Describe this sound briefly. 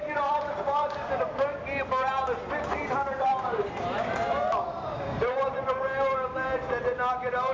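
A man's voice amplified through a handheld megaphone, calling out in long drawn-out shouts, with crowd noise behind.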